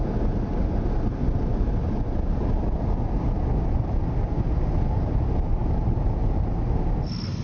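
Steady road and engine noise inside a moving Ford's cabin, a dense low rumble. It cuts off about seven seconds in, giving way to a steady high-pitched tone over a low hum.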